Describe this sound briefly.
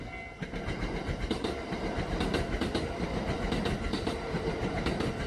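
Kintetsu electric train passing through without stopping, a loud rumble with wheels clattering over the rail joints.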